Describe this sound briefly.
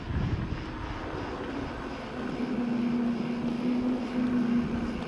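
Wind rushing over the microphone and tyres rolling on pavement as a downhill mountain bike coasts along.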